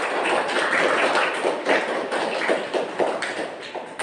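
A group of schoolchildren clapping their hands: dense, quick, overlapping claps that ease off slightly near the end.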